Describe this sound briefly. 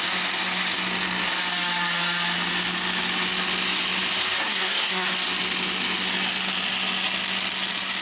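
Centrifugal juicer motor running at a steady high whine with a dense grinding noise as grapes are shredded, louder in patches when fruit is pushed through.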